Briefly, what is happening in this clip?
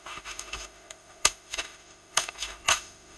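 A large knife chopping into the husk of a young green coconut.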